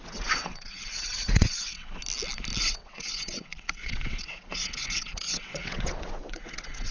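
Fishing reel being cranked hard in quick bursts, its gears and drag ratchet whirring and clicking while a hooked bass is fought. A dull knock comes near one and a half seconds in.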